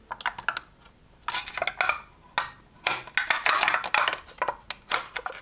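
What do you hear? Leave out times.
Thin plastic jelly cups being squeezed and their lids and plastic peeled off: dense, irregular crinkling and crackling of the plastic, with sharp clicks and taps against the table.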